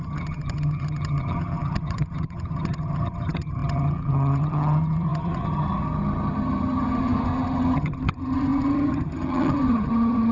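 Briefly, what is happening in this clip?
Yamaha FZX250 Zeal's 250 cc inline-four engine running on the road, heard close from the front fender.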